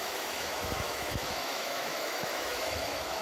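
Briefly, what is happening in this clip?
Steady whooshing of an air blower or fan running continuously, with a few light knocks and clicks from handling over it.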